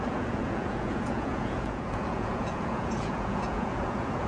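Steady rush of Boeing 777-300ER cabin noise in cruise, the airflow and engine noise heard from inside the cabin, with a few faint light clicks in the middle.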